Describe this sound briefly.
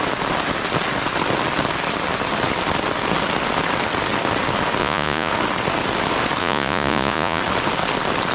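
Heavy rain falling steadily on tiled roofs and the ground.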